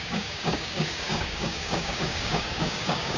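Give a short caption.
LNER Class J72 0-6-0 tank engine pulling away: a hiss of steam from the open cylinder drain cocks.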